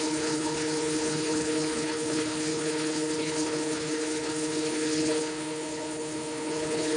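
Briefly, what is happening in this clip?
Model 198 5.3 hp single-phase electric hammer mill running steadily as sawdust and wood chunks are fed in and ground to fine powder through its 2 mm screen.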